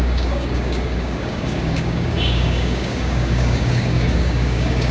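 City street traffic: a steady low engine rumble from cars and a bus on the road.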